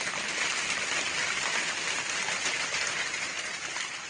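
Hail and heavy rain pelting down in a storm, a dense, steady clatter of countless small hits, fading out near the end.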